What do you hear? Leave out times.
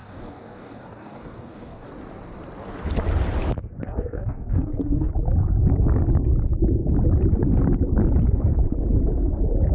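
A small stream rushing and splashing where it spills over a log, with a bright hiss.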